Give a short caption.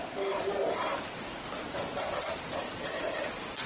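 Red marker pen scratching on a cardboard egg box in a series of short, faint strokes as the ink is coloured on.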